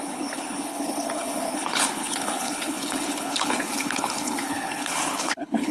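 Wet squelches and soft clicks from a hand rubbing masala paste into raw fish steaks in a plastic bucket, scattered and irregular over a steady outdoor background, with a brief break about five seconds in.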